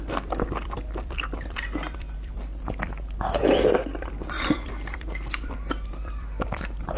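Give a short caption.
Close-miked eating.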